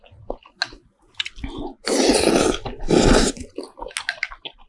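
Beef noodle soup being eaten: two long slurps of noodles about two seconds in, with small chewing and mouth clicks before and after.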